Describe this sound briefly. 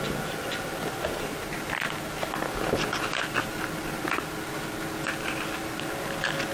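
Wet cat food being squeezed from a pouch into a ceramic bowl: a dozen or so sharp clicks and taps at irregular intervals, over a faint steady hum.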